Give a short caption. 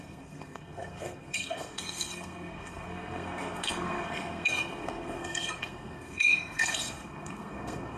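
Metal spoon clinking and scraping against a ceramic plate while someone eats, dozens of sharp, irregular clinks with a short ring.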